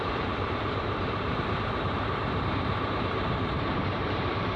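Steady train noise in a large railway station: an even rumble with a constant mid-pitched whine, as a Class 700 electric multiple unit runs in.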